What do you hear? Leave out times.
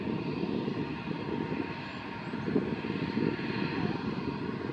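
Airbus A319's twin jet engines running at low power as the airliner taxis onto the runway to line up: a steady rumble with a faint thin whine above it.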